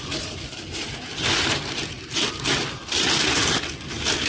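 Thin plastic bag crinkling and rustling in short, irregular handfuls as dry corn husks are pushed into it, the loudest rustle a little after three seconds in.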